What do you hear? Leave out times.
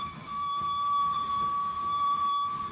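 Steam locomotive whistle of a WP-class 4-6-2, heard loud from the footplate. It sounds one steady high note in three blasts.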